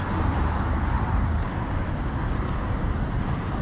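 City street traffic noise: car engines running nearby, a steady low rumble.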